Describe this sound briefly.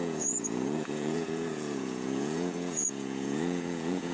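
Motorcycle engines revving up and down repeatedly as riders hold wheelies, the pitch climbing and dropping over and over.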